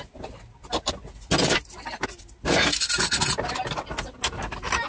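Metal clamps being fitted and tightened onto a glued-up wooden board: a series of clicks and knocks with scraping rubs, the longest and loudest scrape about three seconds in.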